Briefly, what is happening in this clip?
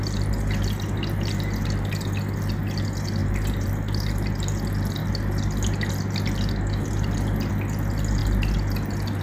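Aquarium hang-on-back filter's outflow trickling and splashing into the tank water, a steady patter of small drips over a low hum.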